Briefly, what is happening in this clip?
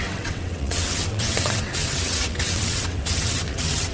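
Aerosol spray-paint can spraying in many short hissing bursts with brief gaps between them, laying a first coat of paint.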